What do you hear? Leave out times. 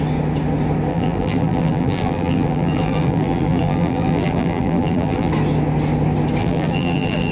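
Cummins ISL9 diesel engine of a 2012 Nova Bus LFS idling steadily at a stop, heard from inside the bus cabin.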